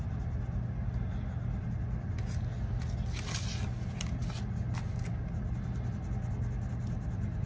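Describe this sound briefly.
Crayon scratching on a paper savings tracker as a box is coloured in, faint against a steady low hum.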